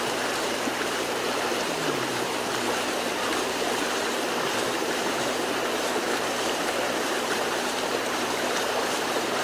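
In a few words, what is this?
flowing water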